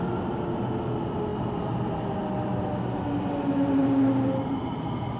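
Singapore MRT train running through a tunnel, heard from inside the carriage: a loud, steady rumble of wheels on rail with a few faint whining tones, one louder for a second or so about halfway through.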